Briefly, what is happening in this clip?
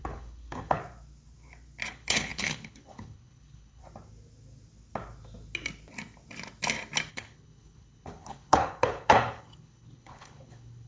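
Hands unpacking a cardboard gift box: posters and paper rustling, and irregular clinks and knocks as a glass water bottle is handled against the box.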